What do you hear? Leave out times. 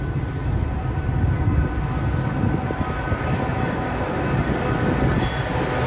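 Metra F40PH diesel locomotive approaching with its commuter train, a low engine and rail rumble growing steadily louder as it nears.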